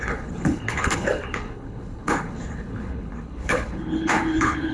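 Irregular clicks and knocks of hard plastic toy pieces being handled and set in place, with a few short, faint ringing tones among them.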